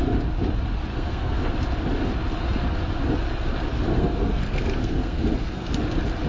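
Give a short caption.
Wind buffeting the microphone of a bicycle-mounted action camera, with tyre rumble on asphalt, loud and steady throughout.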